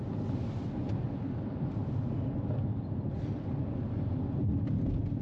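Steady low rumble of road and engine noise inside a Kia's cabin while driving at highway speed.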